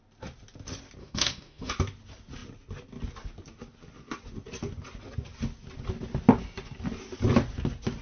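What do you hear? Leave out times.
A cardboard box being opened and handled by hand: irregular scraping, rustling and clicking of cardboard.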